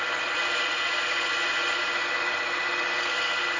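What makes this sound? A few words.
rotary tool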